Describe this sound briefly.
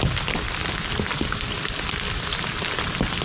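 Rain falling on puddles and wet leaves.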